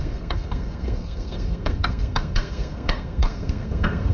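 Chalk writing and drawing on a blackboard: a run of short scratchy strokes and taps, with a dull bump near the end.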